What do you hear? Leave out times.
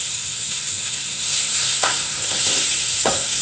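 Chopped onions sizzling in hot oil in a metal pan, stirred with a wooden spatula that knocks and scrapes against the pan several times.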